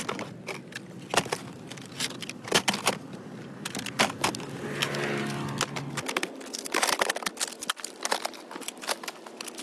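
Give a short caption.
Phones and phone parts clicking, tapping and clattering as they are handled, in many quick, irregular strikes with some crackling.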